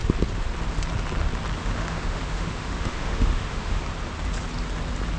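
Steady rain falling, an even hiss of drops, over a low rumble with a few soft knocks.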